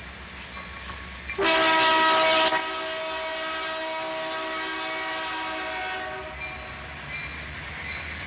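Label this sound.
freight train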